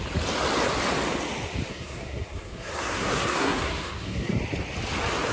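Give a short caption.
Small lake waves washing onto a coarse-sand shore.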